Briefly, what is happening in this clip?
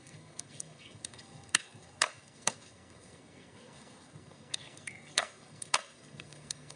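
Knife chopping on a wooden chopping board: sharp single chops.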